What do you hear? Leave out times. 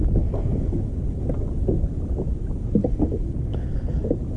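Wind rumbling on the camera microphone, with water lapping and knocking against a kayak hull and a jacket sleeve brushing close to the microphone.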